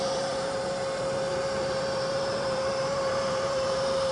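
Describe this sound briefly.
Neato robot vacuum running on carpet: a steady motor whine with a strong single tone over the hiss of its suction.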